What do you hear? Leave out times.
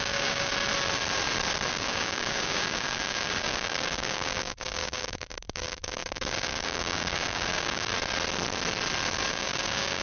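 Electric motor and rotors of an Align T-REX 500 RC helicopter in flight, heard from a camera mounted on the helicopter: a steady, high whine over a loud rushing noise, clipping the recording.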